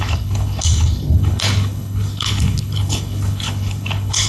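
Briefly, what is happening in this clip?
Close-up eating sounds of a man chewing and biting into chicken leg and rice: irregular wet mouth clicks and crunches. A steady low hum runs underneath.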